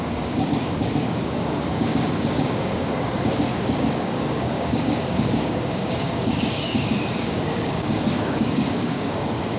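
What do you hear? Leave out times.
Tokaido Shinkansen train rolling slowly in along the platform: a steady rumble of the cars with regular clacks from the wheels.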